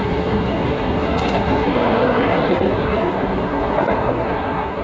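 Toei 5300 series electric commuter train running away over the rails: a steady rolling rumble with a few sharp wheel clicks over rail joints, fading slightly.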